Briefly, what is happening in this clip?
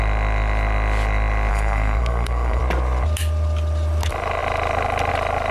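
Kicker Comp C 12-inch car subwoofer (44CWCD124) playing free air, with no enclosure, through a test-tone mix from 26 to 52 Hz.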